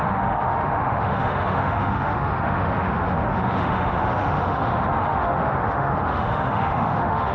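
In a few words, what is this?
river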